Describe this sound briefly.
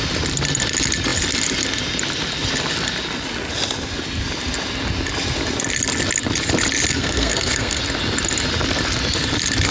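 Mountain bike descending rough dirt singletrack: continuous metallic rattling and clatter from the bike as it runs over rocks and bumps, with tyre noise on dirt and sharp knocks now and then.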